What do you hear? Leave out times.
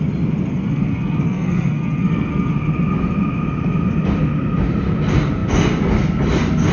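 Electric commuter train wheels rolling over a bolted rail joint, making a regular clickety-clack as each wheelset crosses the gap, over a rumble.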